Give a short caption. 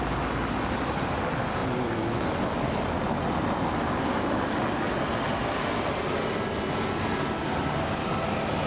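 Steady road traffic on a cobbled square.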